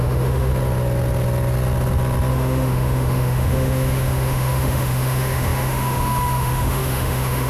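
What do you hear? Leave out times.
1982 Honda CBX's air-cooled inline six-cylinder engine idling steadily, a new-old-stock engine run for the first time after 32 years in storage.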